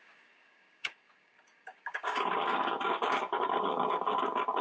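Melitta Gevalia BCM-4C drip coffee maker gurgling and sputtering as it pumps hot water through mid-brew. The gurgle dies away for about two seconds, with a single click in the lull, then starts up again and carries on steadily.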